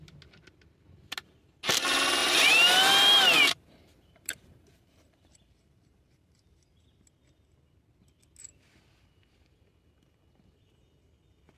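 Small power tool motor whirring for under two seconds, about two seconds in, its pitch rising and then falling as it spins up and winds down. A few light clicks of parts being handled come before and after it.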